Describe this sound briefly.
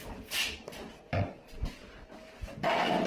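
A dog vocalizing amid scattered rustling noise.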